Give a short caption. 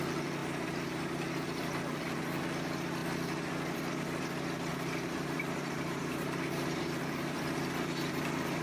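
V Tex 400 stucco spraying rig running steadily while spraying a stucco color coat: a constant machine hum under a continuous hiss of air and material leaving the spray gun.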